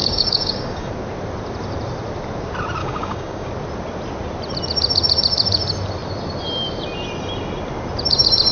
Soundscapes > Nature
AMBLake DorothyLake Dusk, Birds, Lapping Water, Distant Wind ShaneVincent PCT25 20250718
General lake ambience, taken at dusk. Birds, lapping water. This recording, along with the others in this pack, were taken during a 50-day backpacking trip along a 1000 mile section of the Pacific Crest Trail during the summer of 2025. Microphone: AKG 214 Microphone Configuration: Stereo AB Recording Device: Zoom F3 Field Recorder
birds, dusk, lake